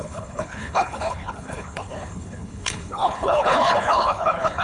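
A single sharp crack about three seconds in, followed by several people shouting and calling out at a distance.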